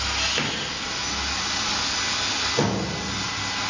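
Electric grinding machine running, its motorized grinding head travelling along steel rails with a steady whirring hiss. There is a light clack about half a second in and a louder knock at about three seconds.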